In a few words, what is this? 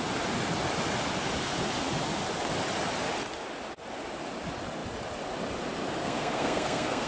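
sea waves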